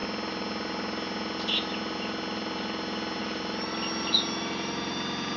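Miele W1 toy washing machine's small motor spinning an unbalanced load of water, a steady whir with several tones; a higher whine joins about three and a half seconds in. Two short high chirps, about one and a half seconds in and near the end.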